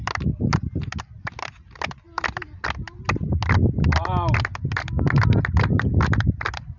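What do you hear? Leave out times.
Soccer ball being juggled.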